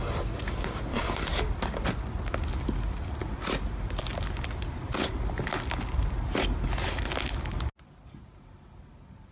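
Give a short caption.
Hands squishing and pressing thick white slime, with sticky crackling and several sharp pops of trapped air.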